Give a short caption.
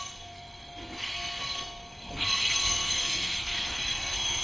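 Fujikyu 1000-series electric train arriving slowly over curved points, its wheels squealing in several high-pitched stretches.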